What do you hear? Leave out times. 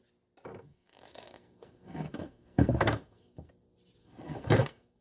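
Handling noise: a series of separate knocks and rustles with short quiet gaps, as the phone and the work in front of it are handled and moved.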